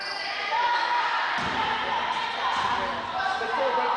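A basketball bouncing on a hardwood gym floor, a thud about one and a half seconds in, over spectators' voices.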